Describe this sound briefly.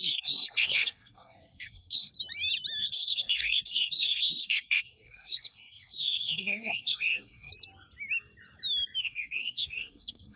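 Oriental magpie-robin (kacer) singing long runs of rapid, varied high whistles, broken by short pauses.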